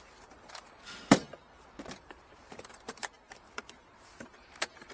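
Aluminium carrying case of a pipe-inspection camera kit being shut: its lid comes down with a loud clack about a second in, followed by a series of short metal clicks and taps as the case is latched and handled.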